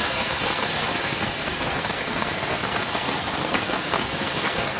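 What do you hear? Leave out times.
E-2 Hawkeye's twin turboprop engines running, a steady propeller and engine drone.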